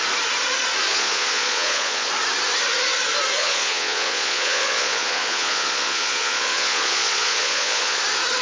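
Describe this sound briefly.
Nitro-powered RC sprint cars' small two-stroke glow engines running at high revs on track, a steady high whine whose pitch rises and falls as the cars lap the oval.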